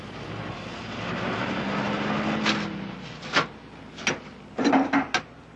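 Gasoline rushing from a pump nozzle into a car's fuel tank, growing louder for a couple of seconds. Then a series of sharp clicks from the nozzle handle: one, then another a second later, then a quick cluster of three or four.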